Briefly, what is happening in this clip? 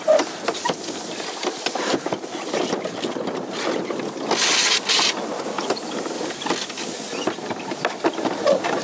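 Plastic summer toboggan sled running down a trough-style track: a continuous rolling rumble with scattered knocks and clatters as the sled bumps along the channel.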